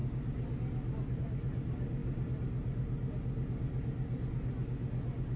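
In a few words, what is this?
ship engine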